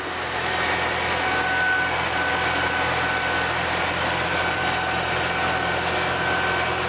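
Tractor engine running steadily at a constant pitch as it pulls a soil-injection ripper through orchard ground.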